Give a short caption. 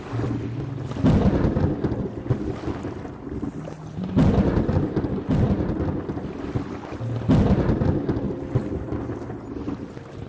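Thunderstorm: heavy rain hiss with thunder cracking in loudly.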